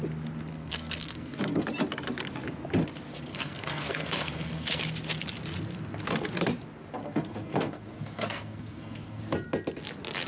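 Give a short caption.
Irregular knocks, clatters and crackles, as of materials being handled and moved, over a low steady hum.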